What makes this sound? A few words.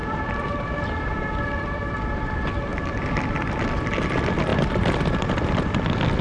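street ambience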